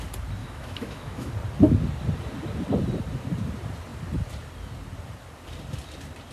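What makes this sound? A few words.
handling noise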